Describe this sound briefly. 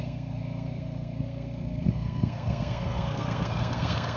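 An engine runs steadily with a low hum.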